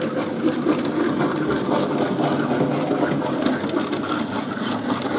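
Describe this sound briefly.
Small model railway locomotive's electric motor whirring as it runs along the track, with its wheels ticking over the rails.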